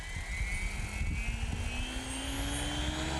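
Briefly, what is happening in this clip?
An XL Power XL550 electric RC helicopter spooling up. Its motor and gear whine rises in pitch as the rotor head speeds up.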